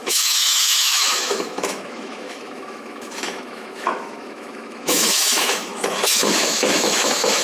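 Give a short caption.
Compressed air hissing from a pneumatic flap wheel wrapping machine.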